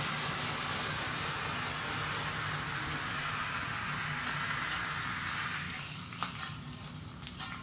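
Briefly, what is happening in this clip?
Food sizzling on a hot teppanyaki griddle.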